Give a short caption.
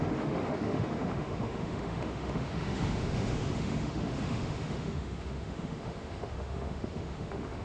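Surf washing over a cobble beach, the rounded stones rolling and clattering against each other with a crackling sound under the wash of the waves. Wind buffets the microphone.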